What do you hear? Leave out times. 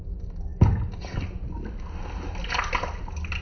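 Wet sucking and slurping mouth sounds with scattered small clicks, as a soft gel-skinned blob of Gatorade is bitten into and its liquid sucked out and dribbled.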